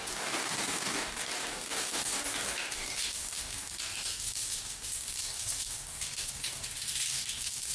Water falling from the building onto strictly one car. Recorded with zoom pro mic
New South Wales, Australia, 10 July 2020, 13:01